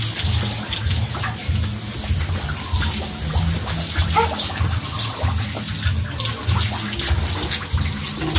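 Water spraying steadily from a garden hose onto piglets and the wet concrete floor of their pen, over a low rumble.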